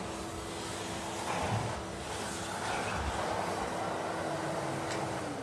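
A 1985 cylinder vacuum cleaner running, its motor humming steadily under the rushing air of the floor tool being pushed over carpet. The suction noise swells and eases with the strokes. Near the end the hum falls in pitch as the motor runs down.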